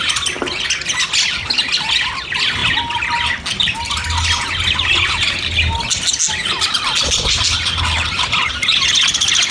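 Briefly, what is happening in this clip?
A large flock of budgerigars chattering continuously, many birds at once, with frequent sharp chirps and squawks.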